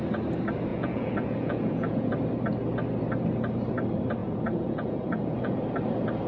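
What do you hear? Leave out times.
Vehicle running steadily, heard from inside, with engine and road noise.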